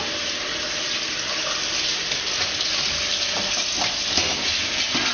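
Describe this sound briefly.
Kitchen tap running into a stainless steel sink while dishes are washed by hand, with a few clinks and knocks of dishes.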